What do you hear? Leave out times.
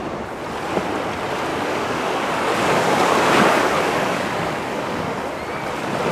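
Atlantic Ocean surf breaking and washing up a beach, a steady rush of water that swells and ebbs in slow surges.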